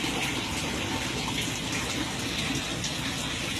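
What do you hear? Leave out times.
Steady rush of water running into an aquaponics fish tank through its PVC plumbing.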